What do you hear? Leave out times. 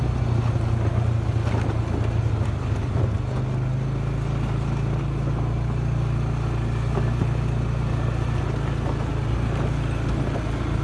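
Engine of an off-road vehicle running steadily while it rides down a dirt trail.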